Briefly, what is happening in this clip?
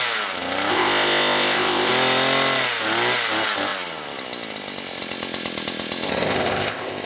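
Harbor Freight Predator post-hole auger's two-stroke engine being pull-started on its first run: several short yanks of the starter cord.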